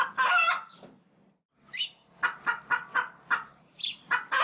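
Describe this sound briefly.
Chicken calls.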